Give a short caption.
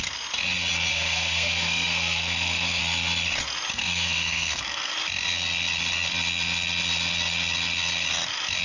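DeWalt angle grinder grinding down welds on a car's steel firewall, a steady motor whine with the disc rasping on the metal.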